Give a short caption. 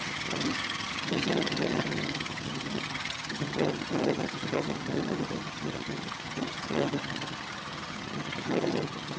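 Waves breaking and washing up a beach, a steady rushing noise.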